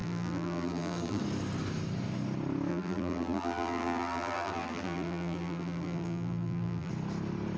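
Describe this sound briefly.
Honda Forza 300 scooter's single-cylinder engine and exhaust under way, its pitch climbing as the throttle opens and dropping back as it eases off, several times over.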